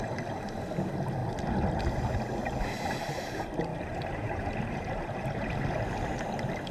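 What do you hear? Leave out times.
Scuba diver breathing through a regulator underwater.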